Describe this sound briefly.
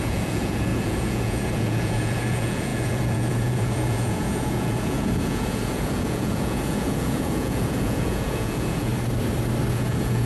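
Airbus A320-family jet airliner's engines running at taxi power.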